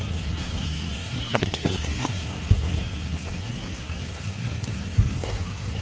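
Steady rain falling through forest foliage, with scattered sharp drips of single drops.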